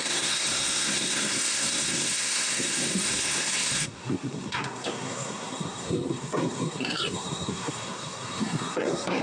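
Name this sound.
power ratchet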